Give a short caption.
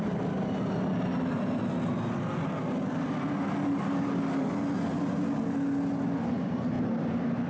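A pack of late model stock car V8 engines running together at caution pace, several engines overlapping in a steady drone.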